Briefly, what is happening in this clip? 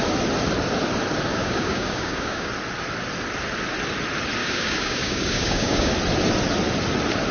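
Sea surf on a beach.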